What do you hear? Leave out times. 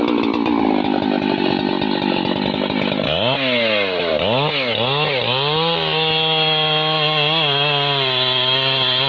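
Husqvarna 3120XP two-stroke chainsaw cutting through a large trembesi (rain tree) log, the engine held at steady revs under load for long stretches.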